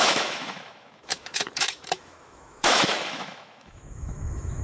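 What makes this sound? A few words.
rifle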